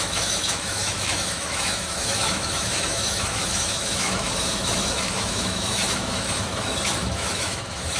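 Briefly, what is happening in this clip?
A metalworking machine running steadily, with a constant hum and a light, irregular rattle of ticks.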